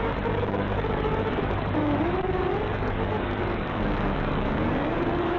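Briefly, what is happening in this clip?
FPV racing quadcopter's motors whining through the onboard microphone.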